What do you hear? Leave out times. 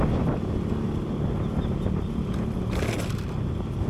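Small motorcycle engine running at a steady cruise, with wind buffeting the handlebar-mounted microphone.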